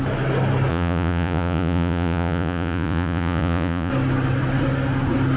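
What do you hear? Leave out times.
Steady mechanical hum of a tyre-changing machine at work as a tyre is mounted on an alloy wheel.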